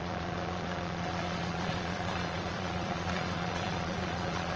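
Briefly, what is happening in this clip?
Locomotive running steadily, a constant mechanical hum with a low drone and a few fainter higher tones.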